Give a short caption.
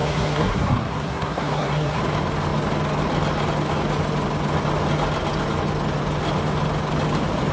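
Steady diesel engine drone of a train at the station.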